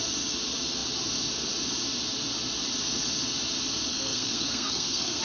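Steady hiss of background noise.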